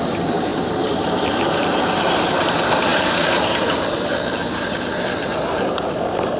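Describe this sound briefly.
HO-scale brass model steam locomotive, a Kawai New York Central 4-6-2 Pacific, running on track: a steady mechanical rattle of its motor, gearing and wheels.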